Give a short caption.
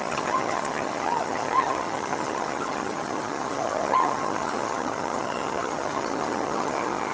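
A large flock of ducks and swans calling on a river at night.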